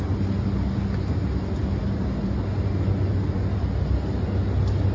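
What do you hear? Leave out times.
A steady low mechanical hum over a rumble, swelling and easing slowly.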